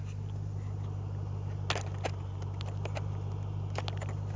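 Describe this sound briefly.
2006 Mustang GT's 4.6 L V8 idling steadily through Magnaflow axle-back mufflers, a low even burble.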